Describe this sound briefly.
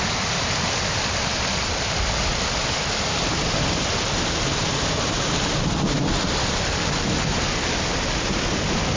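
Heavy rain pouring onto a flooded street, a steady hiss of rain striking standing and running water.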